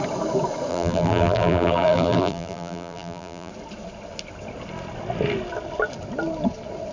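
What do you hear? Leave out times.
Scuba diver's exhaled bubbles from a regulator rushing past an underwater camera in three long bursts, one per breath, with quieter underwater noise between them.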